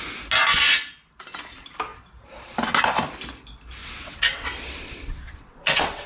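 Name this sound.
metal parts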